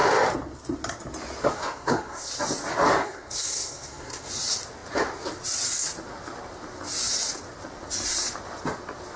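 A soldering torch's hiss cuts off about half a second in. Then a rag wipes the freshly soldered joint between a brass ball valve and copper pipe in short strokes, roughly one a second, each a brief hiss.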